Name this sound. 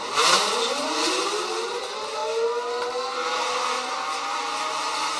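stepper motor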